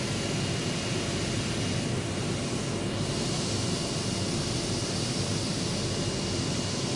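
Fruit and vegetable washing machine running: water churning and bubbling hard in the stainless-steel tanks, a loud steady rushing noise with a thin steady whine through it.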